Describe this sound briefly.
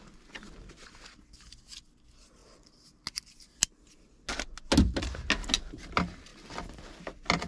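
Handling noise of tools and hands working at an open air handler: scattered clicks, knocks and scraping at an irregular pace, some of them sharp.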